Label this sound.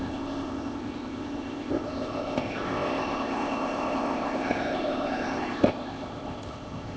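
cooling fan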